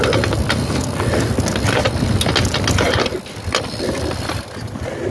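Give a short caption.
Mountain bike clattering over rough trail.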